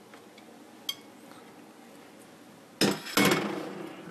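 A dish clattering in a stainless-steel kitchen sink: a faint tick about a second in, then two sharp clanks about three seconds in, the second the loudest, with a rattle that dies away over about a second.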